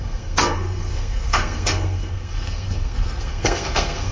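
Knocks and scrapes of a Panasonic TH-P50XT50D plasma TV's casing being handled and turned round, about five in all, over a steady low hum.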